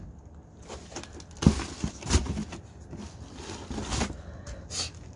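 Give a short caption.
Cardboard sheet being laid over a wire-mesh cage trap: scattered knocks and scrapes of cardboard against the wire, with crinkling as it is handled.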